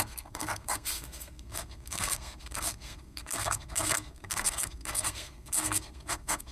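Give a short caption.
Quill pen writing on paper: quick, irregular scratching strokes of the nib, in runs broken by brief pauses.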